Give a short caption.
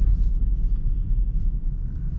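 Cabin rumble of the Citroen C4's 1.2 PureTech three-cylinder petrol engine and tyres on a city drive.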